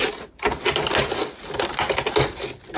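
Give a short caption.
Fingers picking, prying and tearing at a cardboard advent calendar door and its packaging: irregular scratching and crackling with a few sharper snaps.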